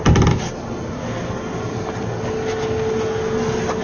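Two loud knocks about a third of a second apart right at the start, from the boat cabin's wooden door and fittings being bumped and handled, over a steady hum with a constant tone.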